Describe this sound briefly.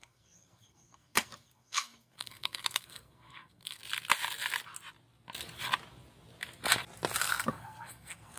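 Fibrous husk of a mature coconut being pried and torn away by hand.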